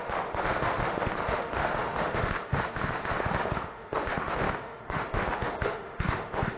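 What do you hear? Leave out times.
A ground-level barrage of firecrackers going off in very rapid, dense succession, a near-continuous crackle of bangs with a few short breaks.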